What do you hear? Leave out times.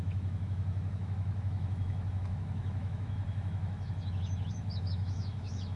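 Steady low engine drone of a river barge, with birds chirping briefly several times over it.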